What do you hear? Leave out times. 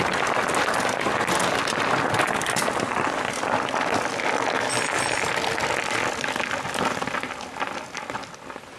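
Mountain bikes riding past on a dirt and gravel trail: tyres crunching over stones with rattling and clicking from the bikes.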